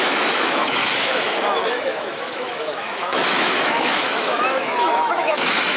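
Aerial fireworks going off overhead: four sudden bangs, at the start, about a second in, about three and a half seconds in and near the end, each trailing off into a few seconds of noisy crackle.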